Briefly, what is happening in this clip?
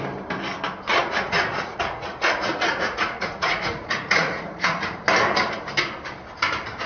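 Straight tin snips cutting through a thin ribbed sheet-metal skirting panel.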